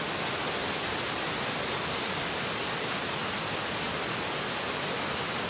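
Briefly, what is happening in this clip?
Waterfall in full flow: a loud, steady rush of falling water and spray.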